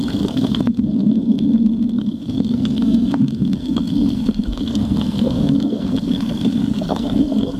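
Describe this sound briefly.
Steady low underwater drone picked up through an underwater camera.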